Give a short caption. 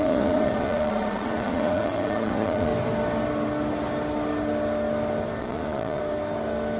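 Steady hum of injection moulding machines running in a factory hall, several tones held throughout.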